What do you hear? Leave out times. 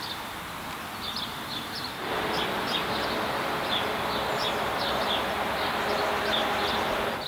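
Small birds chirping over and over, above a steady background rumble of engine and road noise.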